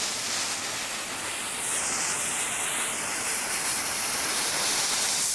Firework Fuse
A fuse lit but not attached to anything in particular. Useful in tandem with other samples. Recorded using a Tascam DR-05x.